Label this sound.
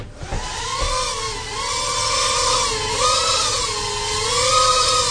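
quadcopter drone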